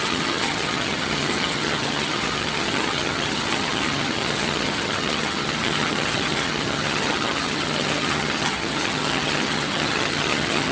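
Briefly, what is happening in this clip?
Steady din of a pepper packing line: conveyor belts, chutes and a sorting machine running with peppers rolling along them.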